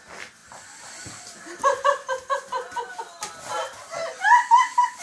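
A person laughing in quick repeated bursts, about four a second, starting about two seconds in, with higher-pitched laughs near the end.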